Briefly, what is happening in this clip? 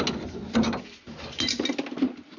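Hard kitchen items, dishes and utensils, clattering and clinking as they are handled and set down around the sink: a string of irregular knocks, some with a short bright ring.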